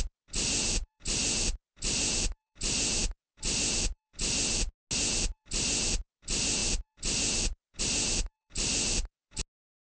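Spray bottle sprayed over and over: a quick, even run of about fourteen short sprays, about three every two seconds, each cutting off sharply.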